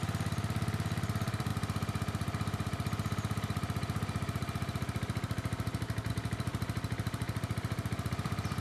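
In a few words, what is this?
motorcycle engine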